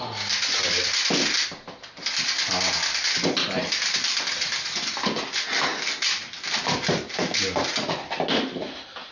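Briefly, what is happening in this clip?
3x3 speedcubes being turned fast by hand.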